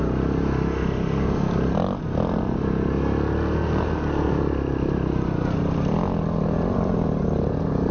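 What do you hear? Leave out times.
Yamaha Grizzly 700 ATV's single-cylinder four-stroke engine running under load up a steep trail, its pitch rising and falling with the throttle.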